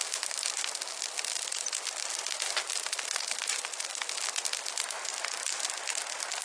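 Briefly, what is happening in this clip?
Wood campfire crackling: a steady, irregular run of sharp snaps and pops over a faint hiss.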